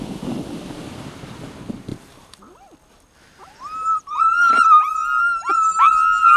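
Sled dogs whining and howling in long, high, wavering cries that overlap from about three and a half seconds in, eager to run. Before that, a steady rushing noise fades away about one and a half seconds in.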